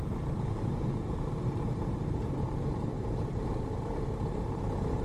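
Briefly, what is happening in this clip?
Cessna Cardinal's piston engine and propeller running steadily as the aircraft rolls along the ground, a loud, even drone heard from inside the cabin.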